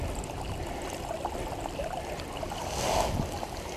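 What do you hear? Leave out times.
Wind buffeting the microphone in a steady low rumble, over light water lapping at the shore.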